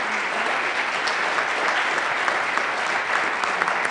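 An audience applauding steadily: many hands clapping at once, a dense spatter of claps.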